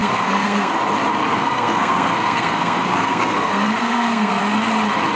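Countertop electric blender running at speed, grinding shallots, garlic and chilies into a paste: a loud, steady motor noise with a constant high hum and a lower note that wavers now and then as the contents churn.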